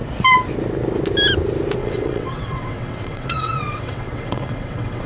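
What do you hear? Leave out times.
Maine Coon kitten giving about four high, thin mews, the first the loudest and the last drawn out and falling slightly. Low purring comes and goes underneath.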